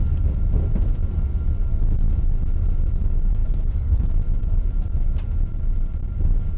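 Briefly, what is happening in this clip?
Boeing 777-200ER airliner heard from inside the cabin: a steady, loud low rumble of engines and airflow.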